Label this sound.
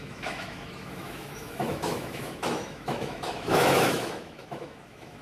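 brick making machine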